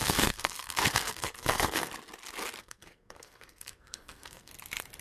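Clear plastic wrapper of a trading-card pack crinkling and tearing as it is handled and opened by hand. It is loudest in the first couple of seconds, eases off past the middle and picks up again near the end.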